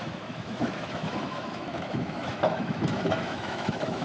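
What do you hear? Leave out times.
Leeds Horsfield tram no. 180 rolling slowly along street track. Its steel wheels clatter and knock irregularly over rail joints and pointwork.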